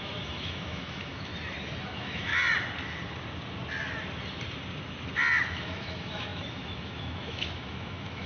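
A bird calling twice: two short, loud calls about three seconds apart, over steady background noise.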